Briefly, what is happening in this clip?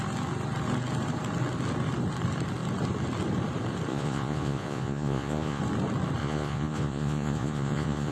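Steady rushing of wind on the microphone with a motorcycle running underneath, the sound of riding slowly along.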